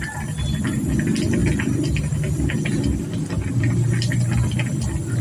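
Squid adobo simmering in a wok: irregular small pops and ticks of the thick ink sauce bubbling, a few a second, over a low steady rumble.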